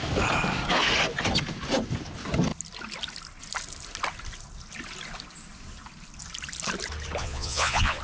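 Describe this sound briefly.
Canoe paddling on calm water: wooden paddles dipping and pulling.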